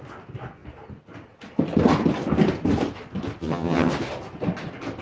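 Young German Shepherd vocalizing and scuffling on the concrete as it bites and tugs at a flirt-pole lure. The sound turns loud and rough from a little under two seconds in.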